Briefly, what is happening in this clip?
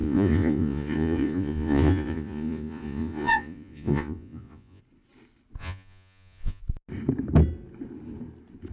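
Rumble of a bicycle rolling over snow, heard from a camera mounted on the front fork, with rattling clicks and knocks from the bike over bumps.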